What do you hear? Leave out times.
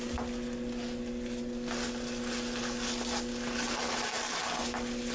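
Crumpled clear plastic wrap pressed, dabbed and dragged over wet spray paint on a canvas, crinkling and crackling in irregular bursts, over a steady low hum.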